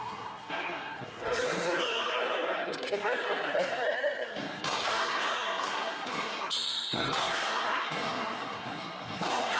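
Squash rally: the ball is struck by rackets and hits the court walls in a series of sharp knocks, most of them from about five seconds in. Shoes squeak on the wooden floor between the hits.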